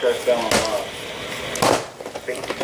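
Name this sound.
VHS tape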